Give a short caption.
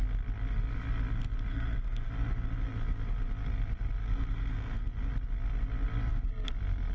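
ATV engine running hard and revving up and down as it drives through muddy water, with water splashing and spraying against the machine.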